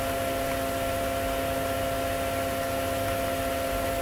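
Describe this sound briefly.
Steady electrical hum with a few fixed tones over a constant hiss: the background noise of the recording, with nothing else happening.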